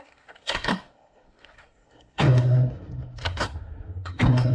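Two 12 gauge shotgun blasts from an Adler B230 straight-pull shotgun, about two seconds apart. Between them there is a quick double clack as the straight-pull action is cycled.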